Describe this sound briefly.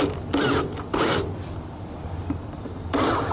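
Cordless drill boring shallow countersink holes into a wooden board: about seven short bursts of the bit cutting into the wood.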